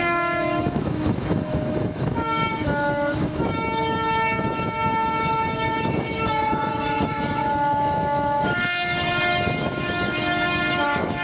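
Horns of a fleet of beam trawlers sounding together in protest: several long held blasts at different pitches overlap, some stopping and new ones starting every few seconds, over a steady low rumble.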